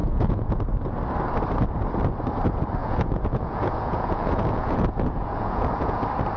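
A Mercedes SLK at speed on track: steady engine and road rumble under heavy wind buffeting on the microphone, with scattered small clicks.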